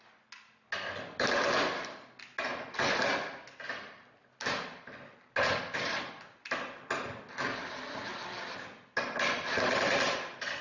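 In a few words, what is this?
impact driver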